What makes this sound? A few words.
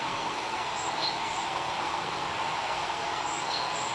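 airplane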